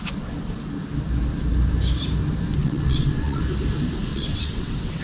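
A hand stroking and picking through a long-haired tabby cat's fur: a low, uneven rustling rumble, with a sharp click near the start. A few faint, short bird chirps sound now and then.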